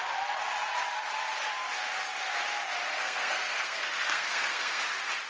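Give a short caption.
A large lecture-hall audience applauding.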